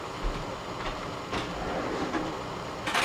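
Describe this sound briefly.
Water boiling hard in a lidded stainless steel pot of broccoli, a steady bubbling hiss.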